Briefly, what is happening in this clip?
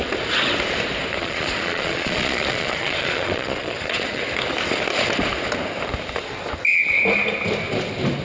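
Ice hockey play: steady skate-blade scraping with frequent sharp clacks of sticks and puck.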